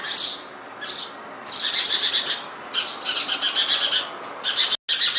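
House sparrows cheeping: rapid, high-pitched calls in repeated bursts, the begging calls of nestlings being fed at the nest. The sound cuts out for an instant near the end.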